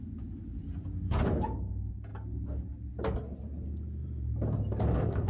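An engine idling with a steady low hum, broken by three loud bursts of noise about two seconds apart.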